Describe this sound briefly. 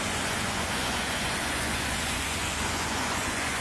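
Road traffic on a rain-wet road.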